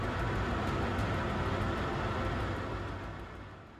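Jet aircraft noise: a deep rumble with a rushing hiss that builds over the first second and dies away near the end.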